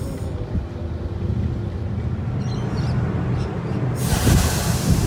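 Sydney Oscar (H set) electric train rolling into the platform and running past close by, with a steady low rumble of wheels and carriages. A loud hiss starts about four seconds in as the carriages pass.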